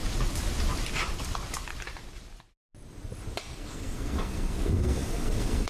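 Rustling and crackling in rainforest undergrowth, with scattered sharp snaps like twigs breaking. It fades out and cuts to silence for a moment about three seconds in, then resumes with a few more snaps and dull thumps.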